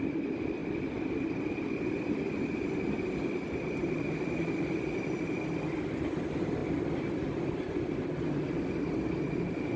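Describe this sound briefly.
Moscow metro train pulling in alongside the platform: a steady rumble of wheels and running gear, with a steady high whine over it.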